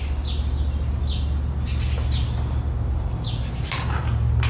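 A small bird chirping, a short high chirp about once a second, over a steady low hum. Two sharp clicks come near the end.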